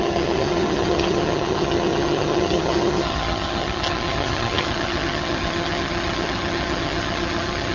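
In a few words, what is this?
engine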